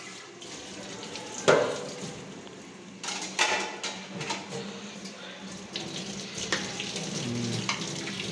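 Kitchen tap running steadily, with a sharp knock on the stone counter about two seconds in and a few softer handling noises as dough is rolled and cut.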